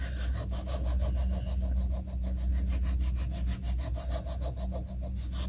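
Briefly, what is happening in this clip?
A small flat file rasping quickly back and forth across the cane blade of a bassoon reed, thinning the tip area (zone one) of the whole reed. Rapid, even strokes.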